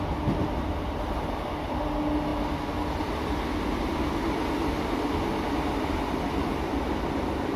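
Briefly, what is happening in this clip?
Interior running noise of a British Rail Class 150 Sprinter diesel multiple unit under way: a steady drone from its Cummins turbo-diesel and wheels on rail. A few short knocks, some in pairs, come as the wheels pass over rail joints.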